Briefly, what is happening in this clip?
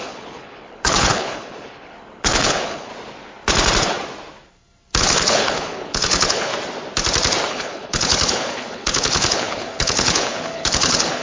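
Light machine guns firing short bursts of a few rounds each, with a ringing echo after every burst.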